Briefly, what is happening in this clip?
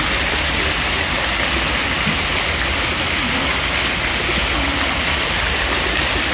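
Many thin fountain jets splashing steadily back into a shallow pool, a continuous even rush of falling water.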